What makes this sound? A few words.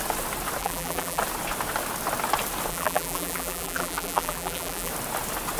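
rain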